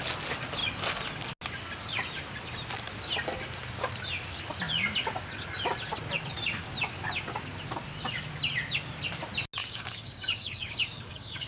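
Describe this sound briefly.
Chickens clucking.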